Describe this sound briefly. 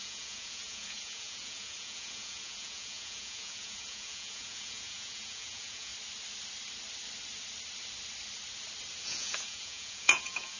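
A steady high-pitched hiss.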